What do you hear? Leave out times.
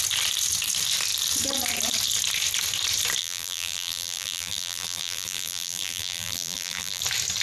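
Whole mice frying in oil in a steel wok, a steady sizzle full of small crackles and pops.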